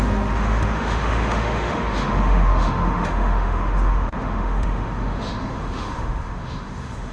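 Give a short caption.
Outdoor traffic noise.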